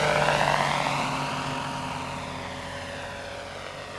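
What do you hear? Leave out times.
Radio-controlled scale Eurocopter AS350 B3 Ecureuil helicopter in flight, its rotors and drivetrain giving a steady multi-tone whine.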